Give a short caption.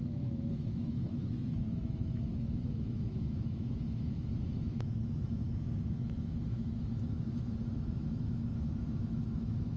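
Steady low drone of an airliner's engines heard inside the passenger cabin.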